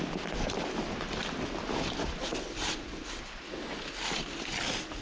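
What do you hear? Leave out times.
Footsteps on forest-floor leaf litter and twigs, an irregular run of soft crackles with a few sharper clicks.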